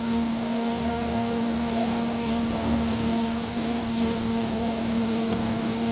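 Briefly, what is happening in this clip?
1/8-scale live steam model locomotive making a steady hiss with a humming tone.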